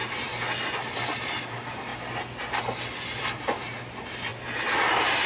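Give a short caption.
Oxy-acetylene torch flame hissing steadily as it gas-welds a car's steel chassis rail, with scattered crackles and pops.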